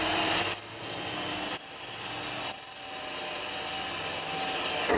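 Electric drill running under load, drilling out spot welds in car-body sheet metal, with a thin high squeal from the bit cutting. It eases off briefly about two seconds in, then runs on and stops near the end.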